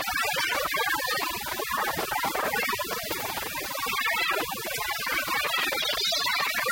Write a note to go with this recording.
India, Karnataka, Bijapur, Siva Murati, Shiva, Playground, children, This 85 feet cement and steel idol at Rambapur village 3Kms from City of Bijapur on the Ukkali road was unveiled on Feb 26th 2006 the auspicious day of Shivarathri. Sculptors from Shimoga toiled for 13 months to create the idol based on the design provided by the civil engineers from Bangalore.